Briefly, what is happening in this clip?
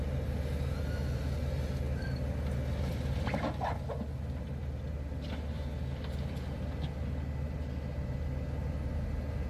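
Heavy vehicle engine running steadily with a deep, even drone.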